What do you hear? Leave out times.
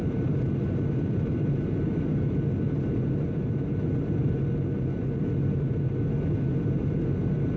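Jet airliner cabin noise beside a wing-mounted turbofan engine: a loud, steady drone of engine and airflow, with a faint high whine held at one pitch.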